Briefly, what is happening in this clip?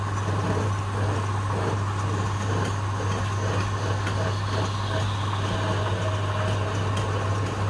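Wood lathe's electric motor running steadily with a low hum, spinning a wooden spindle held under a bare hand.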